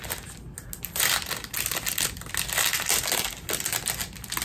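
Packaging crinkling and rustling in the hands as a small package is handled, in irregular crackles that start about a second in and are loudest a little after the middle.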